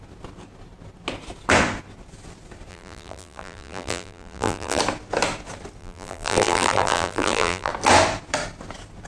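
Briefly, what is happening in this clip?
Hard plastic toy pieces handled and set down on a thin clear plastic blister tray: scattered clicks, knocks and plastic crinkling in short bursts with quiet gaps.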